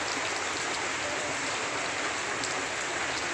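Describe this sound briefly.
Rain falling steadily on trees and leaves: an even hiss with scattered sharp drop ticks.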